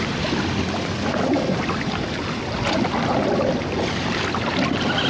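Wind buffeting the microphone over choppy water lapping against a small inflatable boat, with a few faint knocks.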